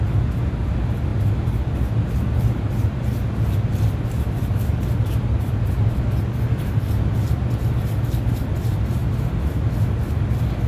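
A steady low hum, with faint scratching of a bristle paintbrush working stain into a wooden guitar body.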